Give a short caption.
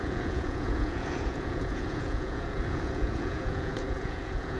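Wind buffeting the rider's camera microphone and bicycle tyres rolling on a paved road as a mountain bike is ridden along at speed.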